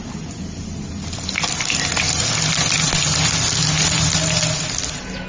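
Spoonfuls of corn batter frying in shallow oil in a nonstick pan: a steady high sizzle full of sharp crackling pops. It starts about one and a half seconds in and cuts off abruptly near the end.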